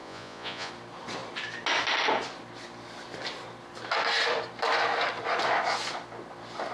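Hands handling parts and tools while fitting the landing gear of a large RC jet model: scattered clunks and rattles, with loud knocks about one and a half seconds in and about four and a half seconds in.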